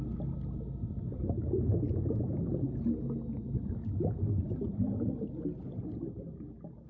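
Low underwater ambience of moving water, with small scattered ticks, fading away over the last couple of seconds.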